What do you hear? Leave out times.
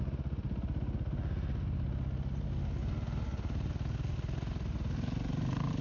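Dirt bike engine running while being ridden.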